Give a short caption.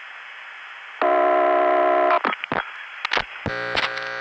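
Analog long-distance telephone line audio from 1976.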